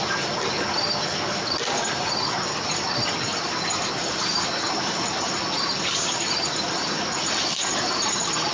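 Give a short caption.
Outdoor ambience.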